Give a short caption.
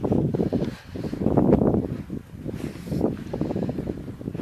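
Wind buffeting the microphone in uneven gusts.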